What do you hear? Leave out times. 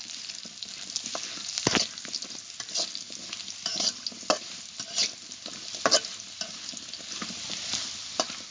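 Small potatoes sizzling steadily in hot oil in a black iron wok. A metal spatula scrapes and clinks irregularly against the pan as they are stirred.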